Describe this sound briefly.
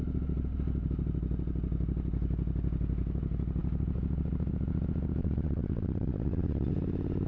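Triumph Speed Twin 1200's parallel-twin engine pulling under way, its pitch rising steadily through each gear.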